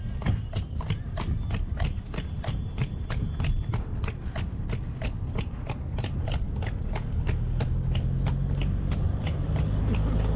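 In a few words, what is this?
horse hooves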